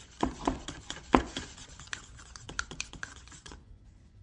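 A stirring stick mixing crosslinker hardener into red vinyl paint in a plastic cup, tapping and scraping against the cup's wall in irregular clicks. Three louder knocks come in the first second and a half, then lighter ticks that die away near the end.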